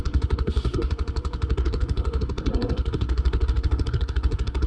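Bajaj motorcycle's single-cylinder engine idling with a steady, even beat, running again after failing to start on a cold morning.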